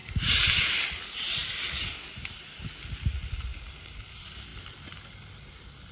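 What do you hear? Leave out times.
Wooden spoon scraping and knocking against an earthenware güveç pot as hot stew is ladled out onto flatbread.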